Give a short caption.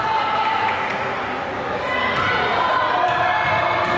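Indoor basketball game in a large echoing hall: many voices shouting and chanting almost without pause over the thuds of a basketball bouncing on a wooden court.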